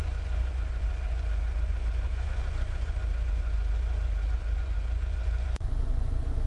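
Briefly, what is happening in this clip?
Car engine idling steadily with a deep rumble.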